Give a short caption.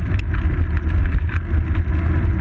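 Loud, steady rumble of wind and road vibration picked up by a GoPro Hero 2 camera in its housing, mounted on the seat post of a moving bicycle. A single click.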